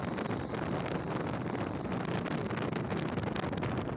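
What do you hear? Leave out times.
Lada 2107 sedan driven hard, spinning its rear tyres and sliding in circles on loose gravel, with stones and grit spraying out and wind buffeting the microphone.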